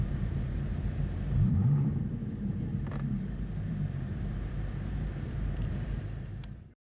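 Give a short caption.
Audi R8's 4.2-litre V8 idling with a steady low rumble in slow traffic.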